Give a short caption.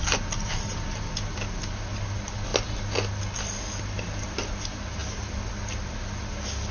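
Eating sounds: a spoon and fork clicking and scraping on a plate in short scattered taps, with chewing and soft mouth noises, over a steady low hum.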